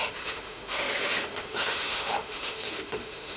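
Sheet of paper being peeled off an inked Styrofoam printing plate: a short click, then a few noisy rustling pulls as the paper comes away from the oil-based ink.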